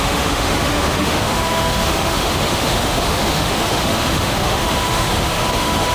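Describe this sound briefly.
Model flying wing's motor and propeller running at a steady whine under loud wind rush on its onboard camera's microphone.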